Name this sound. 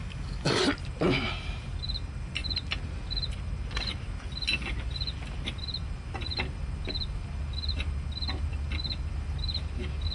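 cricket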